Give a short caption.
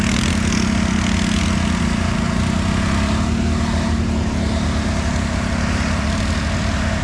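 Can-Am Outlander 1000 XMR ATV's V-twin engine running and revving, its pitch rising and falling as the throttle is worked.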